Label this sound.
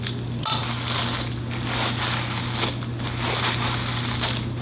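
hairbrush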